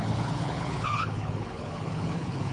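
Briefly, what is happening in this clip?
Semi truck's diesel engine running under way while hauling a heavy load, a low drone that swells and eases over and over.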